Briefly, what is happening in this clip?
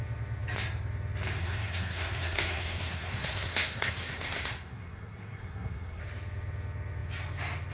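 Stick welder humming steadily while the electrode is struck on the steel again and again, giving short crackling bursts of arc.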